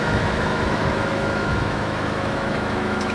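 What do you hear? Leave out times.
Heritage diesel-hauled train of British Rail Mark 1 coaches moving slowly along a station platform: a steady diesel engine hum with a low rumble.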